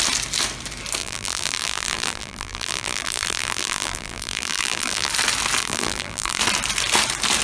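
Packaging crinkling and rustling in irregular bursts as it is handled and opened by hand.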